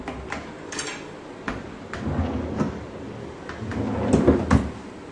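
Cabinet under a fish tank being opened and handled: a string of light clicks and knocks with a low sliding rumble. The loudest knocks come a little before the end.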